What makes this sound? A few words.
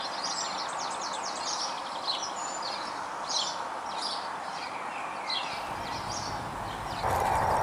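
songbird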